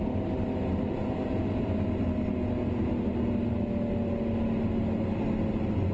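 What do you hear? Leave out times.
BMW E36 M3's 3.0-litre straight-six running under load, heard from inside the cabin.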